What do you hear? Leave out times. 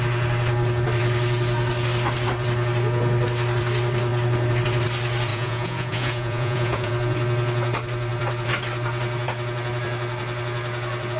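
Plastic wrapping rustling and a rice cooker being handled, with scattered knocks as it is lifted and its lid opened, over a steady low hum.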